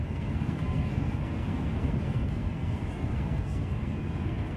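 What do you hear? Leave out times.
Steady running rumble heard inside a Mark 3 passenger coach of an InterCity 125 (HST) travelling at speed: wheels on the rails and the coach body vibrating, even throughout.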